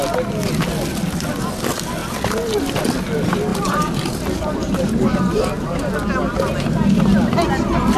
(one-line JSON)
{"title": "taormina, teatro greco", "date": "2009-10-25 16:35:00", "description": "ancient amphitheatre on a sunday afternoon", "latitude": "37.85", "longitude": "15.29", "altitude": "232", "timezone": "Europe/Berlin"}